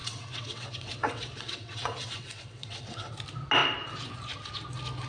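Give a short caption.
Stone pestle grinding red chilies in a stone mortar (cobek and ulekan): soft irregular scraping and knocking of stone on stone.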